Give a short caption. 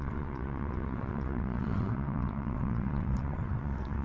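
Steady low outdoor rumble with faint scattered ticks.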